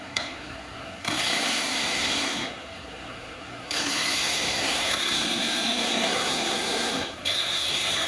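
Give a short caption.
Skew chisel cutting into cocobolo spinning on a wood lathe, making V cuts down through the piece into the waste block behind it to part off the foot. The cutting comes in four passes.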